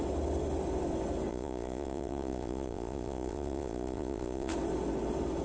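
Steady low background hum, even in level throughout, with a single faint click about four seconds in.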